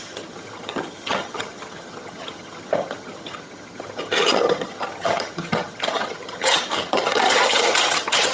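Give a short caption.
Paper instruction sheet, cardboard box and a clear plastic bag of toy building bricks crinkling and rustling as they are handled, in uneven stretches that grow louder.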